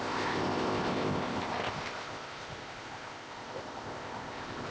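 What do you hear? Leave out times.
A chef's knife chopping an onion on a bamboo cutting board.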